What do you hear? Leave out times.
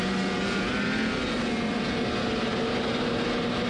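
Snowmobile engine running steadily at cruising speed.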